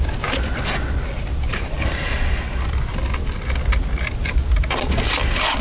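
Small paper snips cutting around a stamped image on paper: faint, scattered snips, with a few louder, sharper ones near the end.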